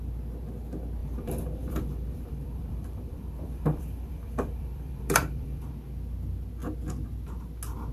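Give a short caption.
Scattered small clicks and taps of a screwdriver and a screw being handled and driven into the casing of a sewing machine, with faint handling rustle in between.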